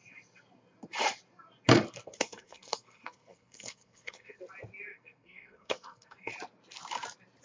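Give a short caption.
Cardboard trading-card box and its packs being handled and opened on a table: irregular rustling, scraping and clicking.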